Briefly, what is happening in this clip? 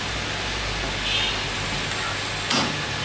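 Meat cleaver chopping beef on a wooden chopping block.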